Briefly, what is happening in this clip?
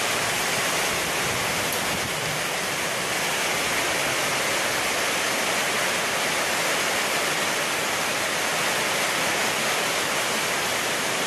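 Heavy rain falling on a bare corrugated galvalume (aluminium-zinc coated steel) roof, heard from underneath: a dense, steady hiss of drops on the metal sheets, loud because no ceiling lining damps it.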